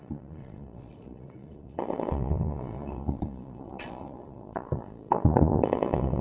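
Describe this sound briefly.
Gunfire echoing across a mountain valley: sharp single reports and bursts of rapid fire, each trailed by a long rolling echo off the slopes.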